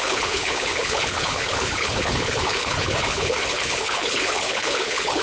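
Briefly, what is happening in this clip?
Two-tier garden fountain running: water spilling from the upper bowls and trickling and splashing into the basin, at a steady level.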